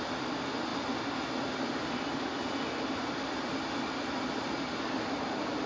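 Steady background hum and hiss with no separate events, unchanging in level throughout.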